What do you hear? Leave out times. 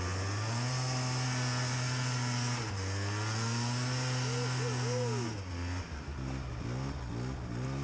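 Arctic Cat Blast snowmobile engine revving up and easing off over and over as it is ridden through deep powder.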